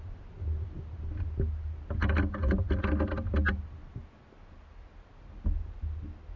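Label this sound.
wind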